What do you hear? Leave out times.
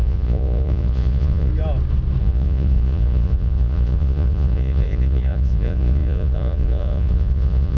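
Steady low rumble of a car's engine and tyres on a wet road, heard from inside the cabin, with indistinct talking over it.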